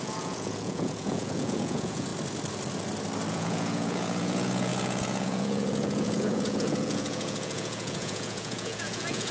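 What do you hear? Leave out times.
Ford Model T speedsters' four-cylinder flathead engines revving up and down on the track, the pitch rising and falling several times.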